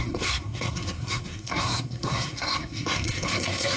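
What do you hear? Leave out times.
A metal spoon stirring a pot on a wood-fired mud stove, making quiet, irregular clicks and scrapes against the pot, with faint voices in the background.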